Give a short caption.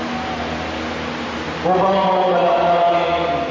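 A man's voice chanting a sung part of the Mass into a microphone, in drawn-out sung phrases.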